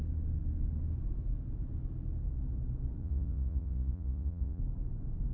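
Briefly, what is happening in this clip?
Low rumble of a car driving slowly, its engine hum and road noise steady with small rises and falls.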